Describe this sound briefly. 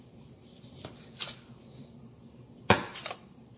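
A long slicing knife cutting through smoked brisket on a plastic cutting board, with scattered clicks and knocks as the blade meets the board.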